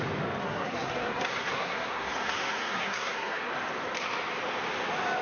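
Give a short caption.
Ice hockey game in play on an indoor rink: a steady wash of skate and arena noise, with several sharp clacks of sticks and puck scattered through.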